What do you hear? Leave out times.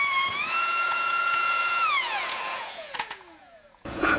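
Table-mounted router with a quarter-inch slot-cutting bit running with a high whine. Its pitch dips and climbs as the board is fed into the bit to cut a groove along its edge.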